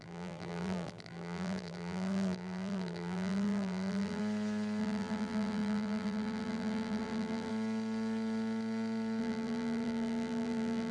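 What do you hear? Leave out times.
Fox .50 model aircraft engine with a Davis diesel conversion, a two-stroke compression-ignition engine, driving a 14x6 APC propeller.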